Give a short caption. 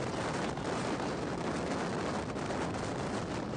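Strong dust-storm wind buffeting the microphone: a loud, steady rushing roar.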